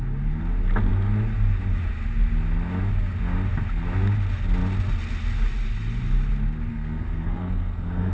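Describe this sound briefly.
Nissan 200SX engine running under load, revving up and easing off again and again, its pitch rising and falling in repeated swells as the car is driven on snow.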